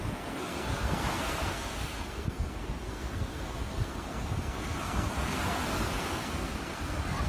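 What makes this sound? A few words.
ocean waves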